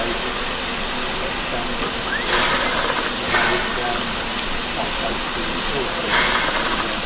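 Steam locomotive Britannia, a BR Standard Class 7 Pacific, standing and hissing steam steadily, with two louder surges of hiss lasting about a second each, one about a third of the way in and one near the end.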